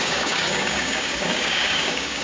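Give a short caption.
Heavy engine running.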